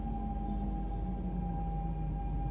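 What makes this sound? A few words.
train inverter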